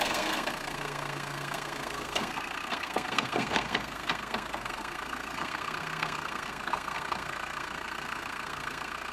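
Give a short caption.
Engine idling steadily.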